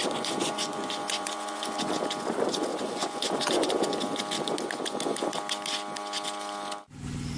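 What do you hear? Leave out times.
Thick wet mortar of sand, cement and yellow clay being kneaded and scraped by hand in a plastic basin: irregular squelching swells with small clicks, over a steady hum.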